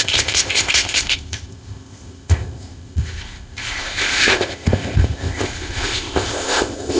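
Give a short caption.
A paper towel rustling and rubbing over the plastic case of a projector as it is wiped clean, with a few light knocks.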